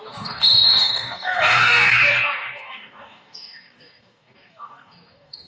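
A referee's whistle blows about half a second in, a steady high note that stops play, followed by a loud burst of voices in the gym. A basketball bounces on the hardwood floor.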